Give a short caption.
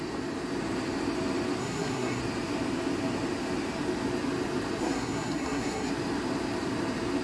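A steady mechanical hum runs throughout.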